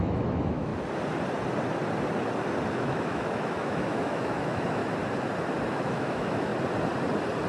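Ocean surf on a sandy beach: a steady rush of breaking waves, with a low rumble that drops away about half a second in.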